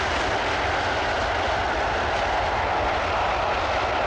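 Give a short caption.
Airbus A350-900's Rolls-Royce Trent XWB engines on landing rollout.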